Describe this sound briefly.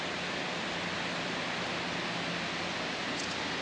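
Steady, even rushing of the Niagara River's whitewater rapids.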